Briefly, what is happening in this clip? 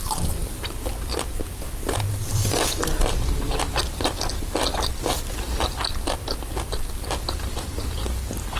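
Close-up crunching and chewing of crispy hawawshi, baked flatbread stuffed with spiced meat, the crust crackling with each bite.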